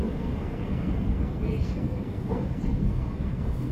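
Inside a Seoul Metro Line 9 subway car while the train runs between stations: a steady low rumble of wheels and carriage, with faint voices in the background.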